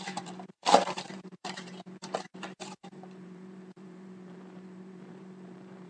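Foil trading-card pack wrapper being torn open and crinkled by hand, crackling in bursts for about three seconds and loudest about a second in. After that only a faint steady hum remains.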